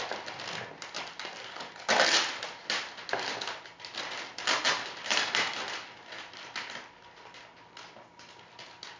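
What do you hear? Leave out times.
Plastic vacuum-bag film crinkling and rustling as it is handled and pleated over a composite wing layup. Irregular crackles and taps come in louder spells several times.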